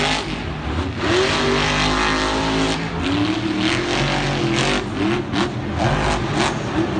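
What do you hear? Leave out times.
Monster truck supercharged V8 engines revving hard, the pitch climbing and dropping over and over, with frequent sharp cracks and bangs throughout.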